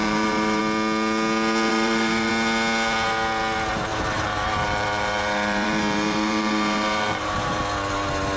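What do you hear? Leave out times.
Small engine of a motorized bike running at steady high revs while riding, with one brief dip in revs.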